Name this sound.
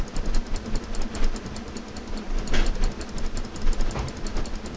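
computer mouse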